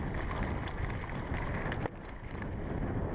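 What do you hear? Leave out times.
Wind rushing over a GoPro Hero3's microphone on a fast downhill mountain-bike descent, mixed with the tyres crunching over loose gravel and stones and the Commencal Supreme downhill bike rattling. It is loud and steady throughout, with small dips and knocks as the trail changes.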